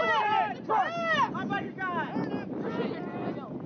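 Sideline spectators and coaches shouting, several voices overlapping and too blurred to make out, with some wind on the microphone.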